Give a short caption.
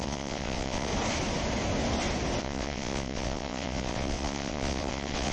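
Passenger train running over a steel girder bridge, heard from inside the coach: a loud, steady rumble with regular clicks of the wheels passing over rail joints.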